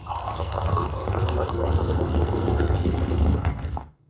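Tea poured from a raised teapot into a glass: a steady splashing stream for about four seconds that stops suddenly.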